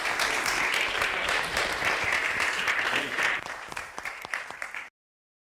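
Audience applauding, a steady dense clapping that is cut off abruptly about five seconds in.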